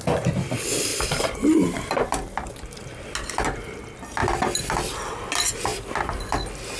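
Chopsticks and utensils clinking and tapping against bowls and a cooking pot as noodles are served from the pot and eaten at the table: a string of light, irregular clinks.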